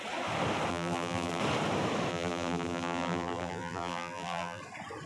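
Sea surf washing in over shoreline rocks: a rush of breaking wave that swells about half a second in and fades away near the end.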